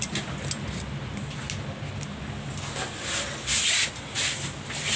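Fabric being handled and smoothed flat on a table: soft rustles and light clicks, with one louder swish of cloth about four seconds in.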